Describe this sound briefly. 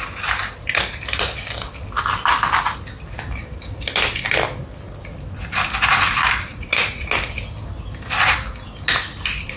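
A cat chewing dry kibble out of a foam tray.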